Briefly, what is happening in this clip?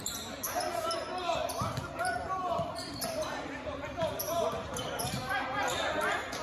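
A basketball bouncing on a hardwood gym floor during a game, with scattered thuds among voices calling out across the gym.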